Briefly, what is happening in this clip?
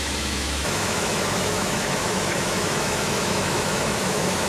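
Shopping-basket washing machine running: a steady rush of water spray over the hum of its motor.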